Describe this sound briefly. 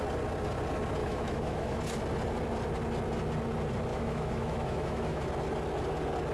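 1977 Caterpillar D8K crawler dozer's turbocharged six-cylinder Cat D342 diesel running steadily, heard from inside the cab. A few brief clicks or rattles sound over it.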